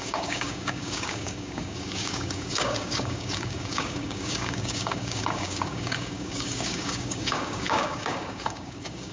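A spoon stirring thick gram-flour batter in a bowl, with irregular clicks and taps as it knocks and scrapes against the bowl's sides. A steady low hum runs underneath.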